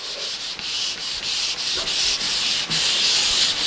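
Whiteboard eraser rubbing across the board in quick repeated back-and-forth strokes, wiping off marker writing.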